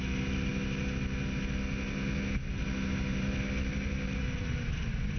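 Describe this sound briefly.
Snowmobile engine running under throttle while riding.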